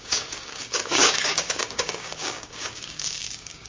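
Thin plastic packaging crinkling and rustling as it is handled, in irregular bursts, with a sharp click about a third of a second in.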